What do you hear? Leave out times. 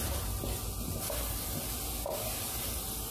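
Wooden spoon stirring and scraping scrambled eggs in a nonstick electric skillet.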